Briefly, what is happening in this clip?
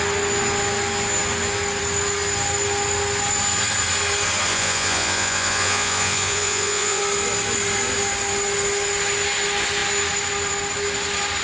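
Align T-Rex 500 electric RC helicopter in flight.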